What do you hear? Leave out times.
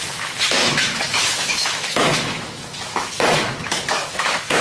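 Hammer blows breaking up a cement wall, struck from overhead in a quick, uneven run of sharp cracks and knocks, with pieces of the wall breaking away.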